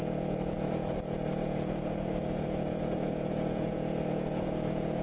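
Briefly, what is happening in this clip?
Kawasaki Ninja 650R motorcycle's parallel-twin engine running at a steady cruising speed, its pitch holding even throughout.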